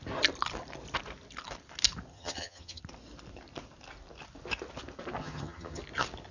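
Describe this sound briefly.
Close-miked eating sounds: chewing and lip smacks over bibimbap and ramyeon noodles.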